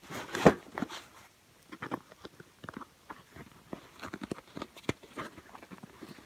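A thump about half a second in, then canvas rustling and small clicks as the straps and buckles of a canvas backpack are worked open.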